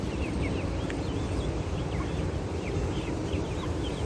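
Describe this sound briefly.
A brood of ducklings peeping.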